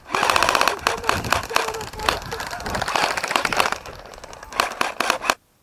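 Airsoft guns firing: a rapid full-auto burst about half a second in, then scattered shots and short bursts. It cuts off suddenly near the end.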